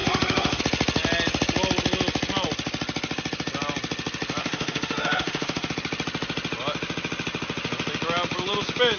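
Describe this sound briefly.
A single Tecumseh four-horsepower engine on an old Homelite Spitfire go-kart running with a fast, even firing beat.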